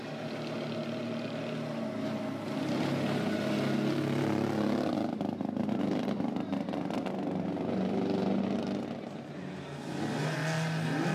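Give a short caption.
Small racing hatchbacks' petrol engines running hard as the cars come through a tight street slalom course one after another.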